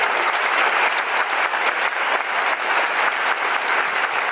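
A large theatre audience applauding steadily, dense clapping from many hands with no break.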